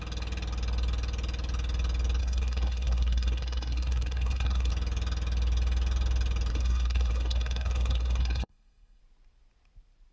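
A small wooden fishing boat's engine running steadily under way, a loud deep drone. It cuts off abruptly about eight and a half seconds in, leaving only faint small ticks.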